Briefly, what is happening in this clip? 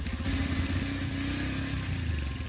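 Motorcycle engine running under way.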